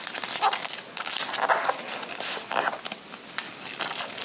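Origami paper being folded and creased by hand: a string of short, scattered crinkles and rustles of the paper.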